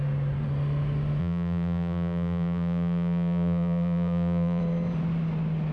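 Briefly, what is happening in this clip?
Suzuki GSX-S1000's inline-four engine heard onboard while riding at steady road speed, over wind noise.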